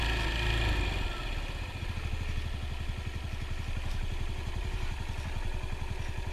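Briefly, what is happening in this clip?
Yamaha SR400's air-cooled single-cylinder four-stroke engine running steadily.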